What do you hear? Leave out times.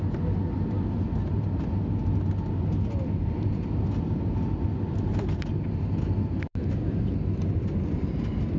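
Steady, loud airliner cabin noise inside an Airbus A320 on final approach: deep rumble of the engines and rushing airflow, with faint rattles.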